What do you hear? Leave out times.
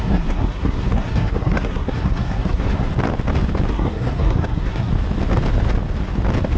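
Steady wind rush buffeting the microphone of a motorcycle riding at freeway speed, with the 2016 Honda CB500X's engine and road noise running underneath.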